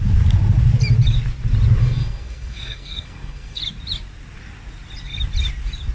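Small birds chirping in short scattered calls over a low rumbling noise that dies down about two and a half seconds in and rises again near the end.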